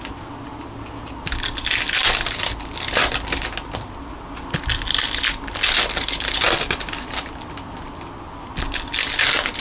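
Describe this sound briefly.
Foil trading-card packs (2021-22 Panini Donruss Optic basketball hobby packs) being torn open and their wrappers crinkled, one pack after another.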